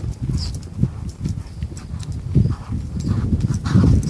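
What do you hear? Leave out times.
A young cutting-bred colt loping circles in deep sand, its hoofbeats thudding in a running rhythm.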